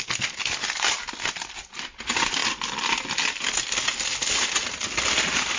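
Clear plastic wrapping crinkling and crackling as it is pulled off a boxed card set and handled, with a brief lull about two seconds in.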